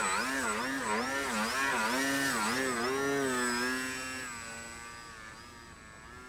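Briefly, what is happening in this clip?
Radio-controlled Yak 55M aerobatic plane's motor and propeller, its pitch wavering quickly up and down with throttle as the plane hovers nose-up near the ground.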